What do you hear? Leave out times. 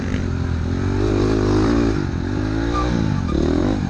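Dirt bike engine revving up and dropping back again and again as the rider works the throttle along a trail.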